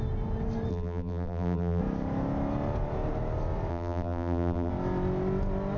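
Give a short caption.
Car engine heard from inside the cabin, accelerating hard.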